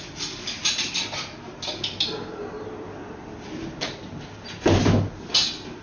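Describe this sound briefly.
A sliding window being handled.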